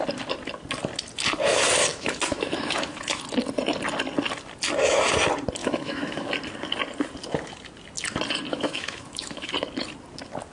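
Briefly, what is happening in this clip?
Close-miked eating of spicy ramen noodles: wet slurps and chewing.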